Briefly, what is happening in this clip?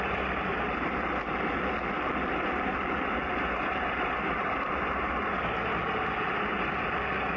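Steady, loud rushing of wind and road noise on a camera moving downhill at about 25 to 35 km/h, with no distinct events.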